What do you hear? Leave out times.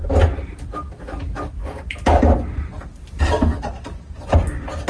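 Handling noise as the chassis and circuit board of a Peavey Standard Mark III amplifier head are slid and lifted out of the cabinet: scattered knocks and rubbing.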